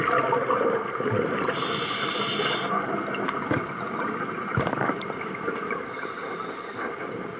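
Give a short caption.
Scuba diver's breathing heard underwater through the camera housing: four hissing regulator inhalations with bubbly gurgling exhalations between them, and two sharp clicks.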